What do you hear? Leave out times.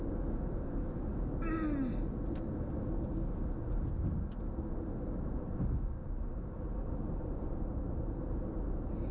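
Steady low rumble of road and engine noise heard inside a car's cabin at freeway speed.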